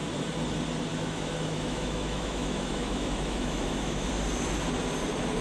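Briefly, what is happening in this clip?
Madrid Metro Serie 5500 electric train in an underground station: the steady rumble and hum of the train at the platform.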